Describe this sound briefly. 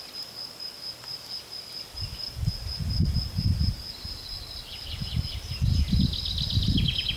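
An insect, cricket-like, trills high and steady throughout.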